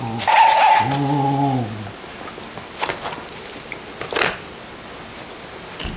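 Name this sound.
dog toy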